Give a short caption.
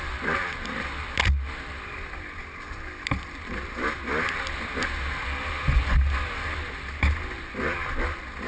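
KTM 200 XC two-stroke dirt bike engine revving up and down hard as it is ridden over a rough trail, with frequent knocks and clatter from the bike over bumps.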